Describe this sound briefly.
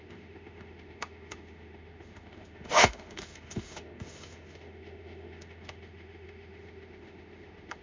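Small clicks and taps of craft pieces being handled on a tabletop.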